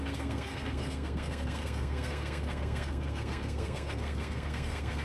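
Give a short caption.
Grimme RH potato storage bunker unloading into a truck.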